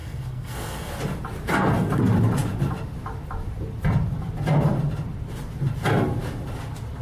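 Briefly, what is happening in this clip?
A cut steel sheet-metal panel handled and test-fitted inside a VW Beetle body shell.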